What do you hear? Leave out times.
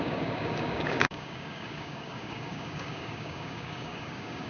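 Steady mechanical hum with a few held tones.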